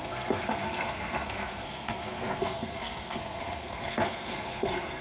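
Wooden spatula stirring spice-coated chicken pieces in a nonstick pan, giving soft irregular taps and scrapes against the pan over a faint steady hiss of the cooking curry.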